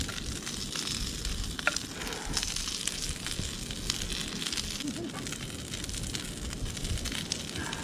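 Meat sizzling on a hot griddle plate over an open fire, a steady crackling hiss. Small clicks and scrapes come through as the pieces are moved off the plate.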